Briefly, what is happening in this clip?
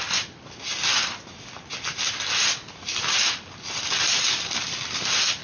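Pages of a Bible being leafed through, a long run of quick papery rustles and swishes while a passage is looked up.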